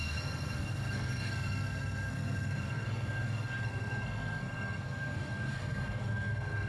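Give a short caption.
CSX freight train rumbling steadily as it moves off down the line, its last car just gone by, with a thin, steady high-pitched wheel squeal over the rumble.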